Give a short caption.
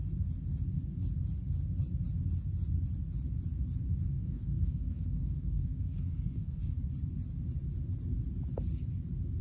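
Fine-tooth comb scratching through short, coarse hair and a flaky, dandruff-covered scalp in quick repeated strokes, over a steady low rumble.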